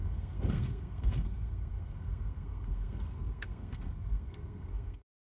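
Cabin noise of a Proton Waja 1.6 rolling slowly: a steady low engine and road rumble with a few sharp knocks, cutting off suddenly about four and a half seconds in.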